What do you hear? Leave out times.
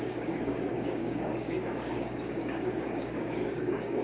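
Steady bubbling of an aquarium air-lift, with air streaming out of a PVC elbow, over the low, even hum of the air pump.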